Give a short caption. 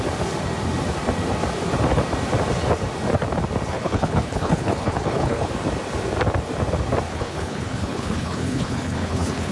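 Motorboat engine running steadily under way, with water rushing past the hull and wind buffeting the microphone.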